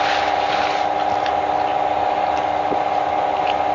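Steady background hum with a few faint clicks and taps as a paper napkin and fried chicken are handled at the table.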